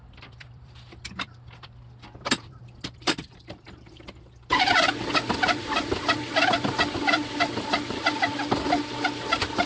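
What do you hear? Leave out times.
Over a steady low hum, scattered clicks and knocks of tools being handled.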